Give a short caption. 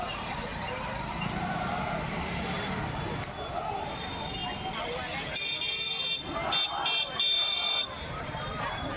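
A crowd of marchers talking over one another, with a low engine rumble beneath.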